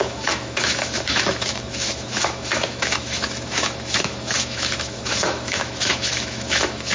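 A deck of Moonology oracle cards being shuffled by hand: irregular crisp card slaps and riffles, a few a second, with a couple of louder snaps in the second half.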